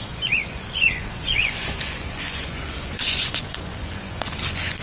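Tabby cat chewing a dragonfly: two sharp crunches a little past halfway, the loudest sounds, with a few softer clicks of chewing after them. Three short high chirps, like a small bird, come in the first two seconds.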